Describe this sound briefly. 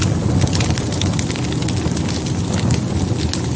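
Wood fire crackling in a fireplace.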